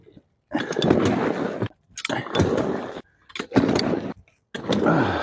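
Mulch sliding and spilling out of a tipped plastic dump cart in four short bursts of rustling and clattering, each cut off abruptly.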